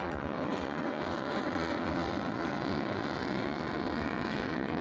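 Fighter jet's engines making a steady, even noise as the jet flies a slow, low-speed pass overhead.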